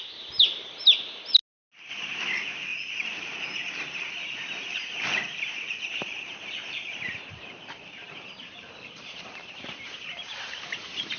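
A single chick peeping loudly and regularly, about two sharp falling peeps a second. After a brief break about one and a half seconds in, a large flock of young broiler chicks cheeping all together in a dense, steady chorus.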